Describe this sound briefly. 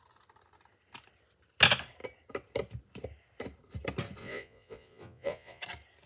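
A few faint snips of scissors through thin cardboard.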